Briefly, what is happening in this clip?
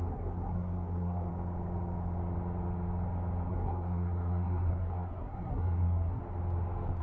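Continental O-470 six-cylinder engine and propeller of a 1957 Cessna 180 running steadily at full takeoff power during the climb-out, heard from inside the cabin as a loud, even drone.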